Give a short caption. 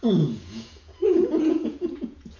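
Wordless vocal sounds from a person.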